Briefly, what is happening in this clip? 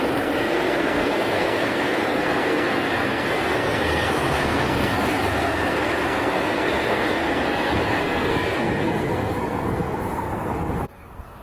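Freight train passing close by.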